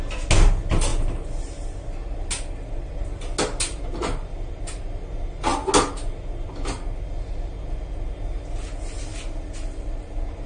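Steady low rumble of a moving Indian Railways Duronto Express coach, heard from inside the coach washroom, with irregular sharp knocks and rattles, the loudest pair about half a second in and more scattered through the first half.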